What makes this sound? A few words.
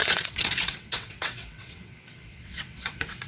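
foil wrapper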